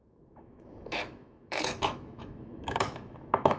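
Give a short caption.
Plastic LEGO bricks and plates being pressed together and handled, giving a series of sharp clicks and snaps at irregular intervals.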